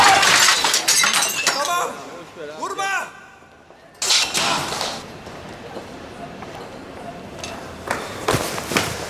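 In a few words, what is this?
breaking glass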